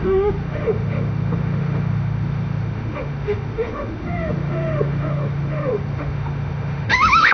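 Basset hound puppy whimpering in short, repeated squeaks, then a loud wavering yelp about seven seconds in.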